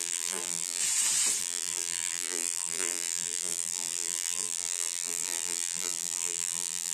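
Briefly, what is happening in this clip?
Onions, tomatoes, green chillies, ginger and garlic sizzling in hot oil in a stainless steel pot.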